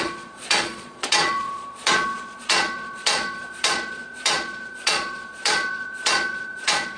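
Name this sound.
hammer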